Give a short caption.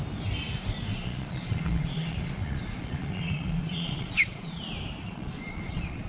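Wild songbirds chirping and singing in the background, many short notes over a low outdoor hum.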